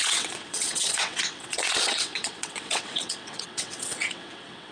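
A baseball card pack's wrapper being torn open and crinkled by hand, in irregular crackles that thin out and fade near the end.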